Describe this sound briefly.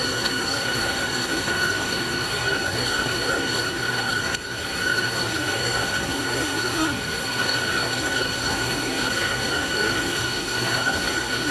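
1997 Marvel MV460 APC vertical band saw cutting through a bundle of rectangular metal tubing: the blade runs in the cut with a steady hiss.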